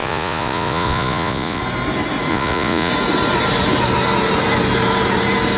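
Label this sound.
engine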